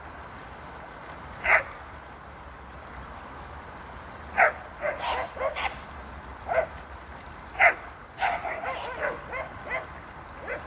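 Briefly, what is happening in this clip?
A dog barking.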